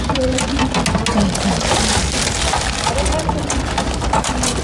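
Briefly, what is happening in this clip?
A clear plastic cake stand in its cellophane wrap being handled, the wrap crackling and the plastic clicking, with faint voices in the background.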